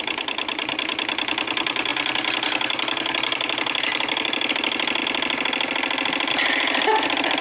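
Late-1970s Wilesco toy live-steam stationary engine running, its steam exhaust beating in a fast, even rhythm that grows louder. A single sharp knock about six and a half seconds in.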